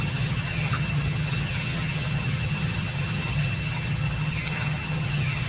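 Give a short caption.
Steady low outdoor background rumble with a constant thin high-pitched whine over it and a few faint, short falling chirps.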